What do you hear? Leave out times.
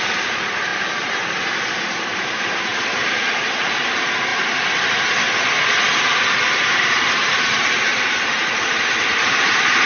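John Deere 9630 four-wheel-drive tractor's 13.5-litre six-cylinder diesel running steadily under load as it pulls a loaded scraper pan, with a thin high whine over the engine note.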